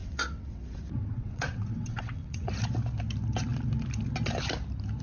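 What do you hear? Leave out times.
Metal spoon stirring marinated chicken pieces in a stainless steel bowl: irregular clinks and scrapes of spoon against steel, with the wet squelch of the thick marinade.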